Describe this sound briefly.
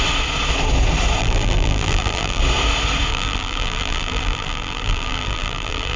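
Wind buffeting the microphone of a camera on a moving motor scooter.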